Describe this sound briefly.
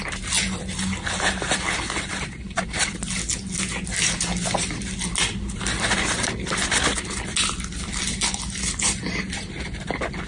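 Close-up chewing and mouth sounds of a man eating sauced boneless chicken wings, with irregular small clicks and crunches throughout.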